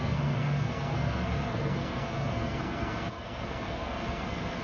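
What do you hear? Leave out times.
A 2003 International 4300 bucket truck's DT466 diesel engine running steadily, driving the hydraulics while the Altec aerial boom moves, with a steady whine over the engine.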